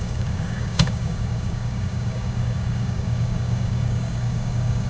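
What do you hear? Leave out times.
Steady low background hum.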